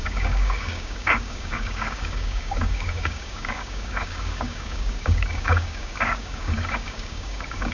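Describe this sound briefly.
Kayak paddle strokes on a Hobie Revolution 16 kayak.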